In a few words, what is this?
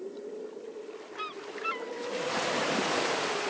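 tonal calls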